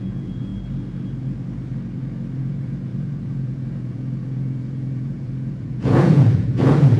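Suzuki Hayabusa's inline-four engine with aftermarket LeoVince exhausts, idling with a steady low rumble. About six seconds in, a much louder sound with a pulsing beat about twice a second comes in over it.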